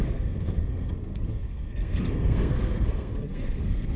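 Wind buffeting the microphone over the wash of water around a small fishing boat: a steady low rumble.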